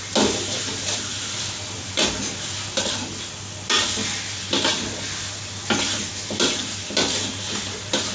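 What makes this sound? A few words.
wok stirring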